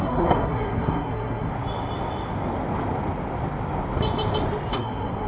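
Motorcycle riding in slow city traffic: a steady rumble of engine, road and wind noise. A vehicle horn gives a few short toots about four and a half seconds in.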